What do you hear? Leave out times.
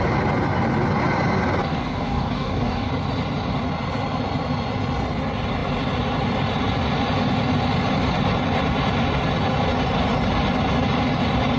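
Gas welding torch flame hissing steadily while cast iron is welded onto a worn cast iron piston with a filler rod.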